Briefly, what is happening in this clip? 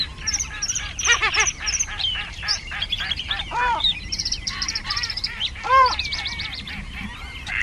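Several wild birds chirping and calling over one another, with quick runs of high repeated notes.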